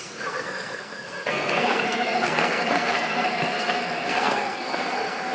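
Electric motor and gear whine of an Axial SCX6 1/6-scale RC crawler driving slowly over a rocky trail, a steady whine that wavers a little in pitch with the throttle. It cuts in louder about a second in, with a few light clicks.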